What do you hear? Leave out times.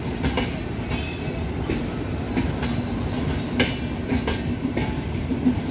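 Long train of air-conditioned passenger coaches rolling past, a steady rumble with frequent sharp clacks as the wheels cross rail joints.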